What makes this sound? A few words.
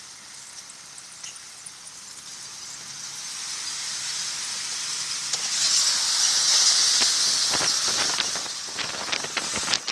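wind noise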